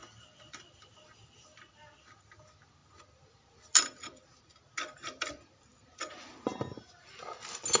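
A metal spanner clicking and clinking against the fittings of a diesel engine's fuel injection pump as a nut on it is worked by hand; the engine is not running. A few faint ticks at first, then a series of sharp clinks from about three and a half seconds in, loudest near the end.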